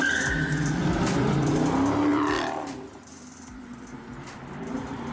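Dodge Charger Scat Pack's 6.4-litre HEMI V8 revving hard as the car accelerates away, its pitch rising. The sound drops off about two and a half seconds in, then builds again toward the end.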